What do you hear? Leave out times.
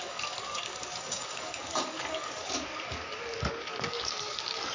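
Hot cooking oil sizzling and crackling.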